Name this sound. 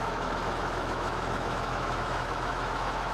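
tractor engine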